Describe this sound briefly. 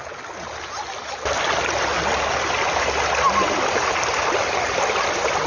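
Shallow creek water flowing steadily, an even rushing sound.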